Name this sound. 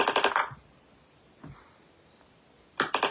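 crackling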